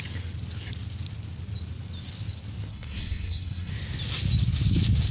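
Grass and weeds rustling as a hand pushes them aside close to the microphone, with scattered small crackles and a loud swell of rustling and handling noise near the end. A high, rapid series of short chirps sounds in the background early on.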